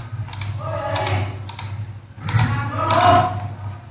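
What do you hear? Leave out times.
Light computer input clicks at uneven spacing, about a dozen, as characters are entered one by one into CNC programming software. A few soft voice murmurs come between them.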